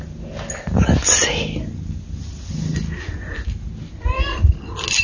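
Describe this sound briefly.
Short, quiet cat meows repeated on and off, typical of a mother cat calling her kittens to nurse.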